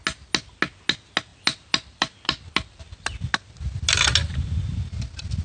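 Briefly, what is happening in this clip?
Thin metal blade point jabbed again and again into a green bamboo stick on a wooden stump to cut a notch.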